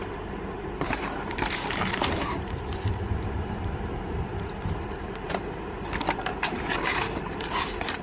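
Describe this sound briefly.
Clear plastic packets crinkling and a small cardboard box being opened and handled, in several short crackly spells over a steady low hum.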